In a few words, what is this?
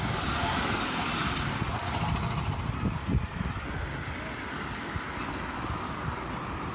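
road traffic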